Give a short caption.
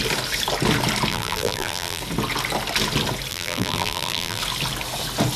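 Kitchen tap running into a plastic basin in a stainless steel sink, with hands swishing dried fish in the water for a clean-water rinse.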